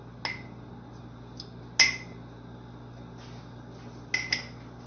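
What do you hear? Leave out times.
A metal spoon clinking against a metal cooking pot.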